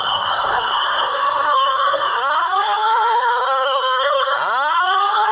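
Fire alarm speaker strobes sounding a slow whoop: a rising tone that restarts about every two and a half seconds, over a steady high tone. The alarm was tripped by the FM-200 fire suppression system in a server room.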